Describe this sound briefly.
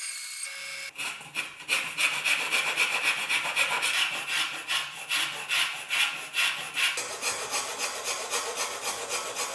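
A string of woodworking sounds on an ash handle blank. It starts with a band saw cutting briefly.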